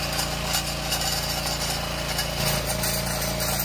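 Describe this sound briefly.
Walk-behind trencher's small gas engine running under load, its digging chain grinding and rattling as it cuts a trench through hard clay and rock.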